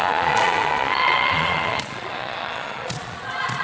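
A basketball bouncing on a hardwood gym floor, with a sharp knock about two seconds in, under indistinct voices echoing around a large gym.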